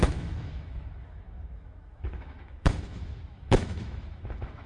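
Aerial fireworks shells bursting: three loud bangs, one right at the start, one near three seconds and one just under four seconds, each trailing off, with fainter pops in between.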